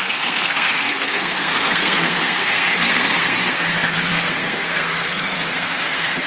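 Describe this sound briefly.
Bachmann Donald model locomotive running at full speed around the track: the steady whirr of its small electric motor and gears, with the hiss of wheels on rail and of the coaches it pulls.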